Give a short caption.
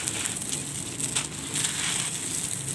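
Dry gritty red sand-like lumps crushed and crumbled between bare hands, the grit crackling and trickling through the fingers in a continuous run of small crunches.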